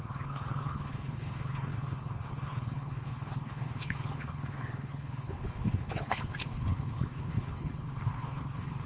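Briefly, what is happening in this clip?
Insects trilling steadily with a high pulsing chirr over a low steady hum.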